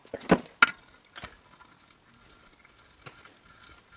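Camera and its mount being handled and repositioned: a few sharp knocks and clicks in the first second and a half, then faint scattered ticks and rubbing.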